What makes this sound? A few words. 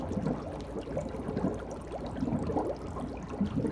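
sink drain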